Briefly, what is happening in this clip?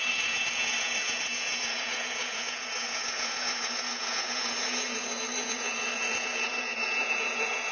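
Band saw with a half-inch blade running with a steady hum while cutting curves in wood to the marked line.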